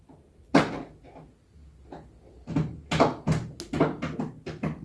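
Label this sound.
cable stripper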